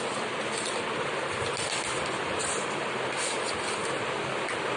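Cardboard and a sheet of paper being handled and smoothed on a board: a few short rustles and taps over a steady background hiss.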